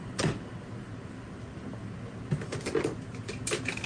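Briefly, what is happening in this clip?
Makeup palettes and cases being handled and set down.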